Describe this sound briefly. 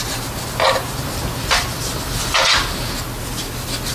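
Paintbrush rubbing a panel-line wash onto the plastic surface of a scale model aircraft kit: a series of short, scratchy brush strokes with brief pauses between them.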